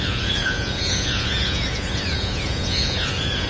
Calm atmosphere with turtledoves and crickets recorded in early-morning in Atlantic forest during winter in Brazil (Serrinha do Alambari)recorded with ORTF Schoeps microphones in Sound-devices Mixpre-6